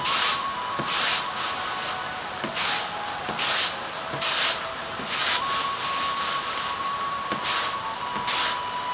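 Rice being winnowed on a round woven bamboo tray: the grains swish and rattle across the bamboo with each toss, in repeated surges about once a second with a short pause near the middle. The stored ration rice is being shaken clean of husk and dust.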